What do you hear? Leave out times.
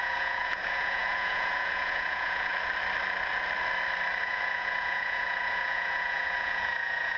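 Ansmann RC buggy's motor and drivetrain whining at full speed.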